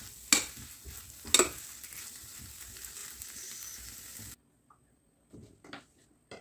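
A metal spoon stirring a thick filling in a stainless steel pan over the heat, with a steady sizzle and two sharp clinks of spoon on pan about a second apart. A little past halfway the sound cuts off abruptly, leaving only a few faint clicks.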